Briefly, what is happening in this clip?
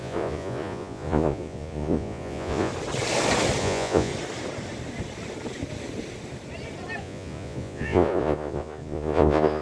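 Storm surf crashing and washing over a rock seawall, with wind buffeting the microphone.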